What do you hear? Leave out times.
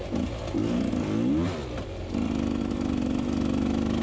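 Off-road motorcycle engine running under way, its revs rising and falling again and again as the throttle is opened and closed.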